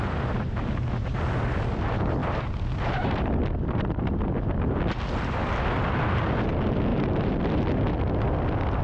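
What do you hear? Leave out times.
Steady, loud wind rushing and buffeting over the microphone as a skydiver flies under an open parachute canopy, a deep rumble that swells and eases slightly without stopping.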